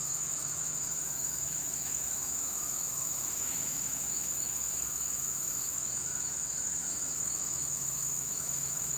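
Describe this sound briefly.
A steady high-pitched insect trill.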